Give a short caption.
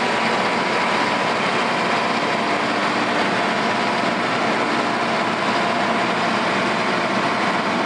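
Diesel engines of heavy military earthmoving machines, a backhoe loader and a road grader, running steadily.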